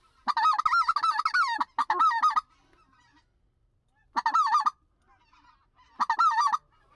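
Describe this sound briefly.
A goose call blown by a hunter, close by.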